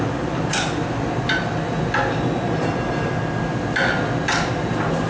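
About six sharp, irregularly spaced clicks of a screwdriver working a screw loose on a heat press machine.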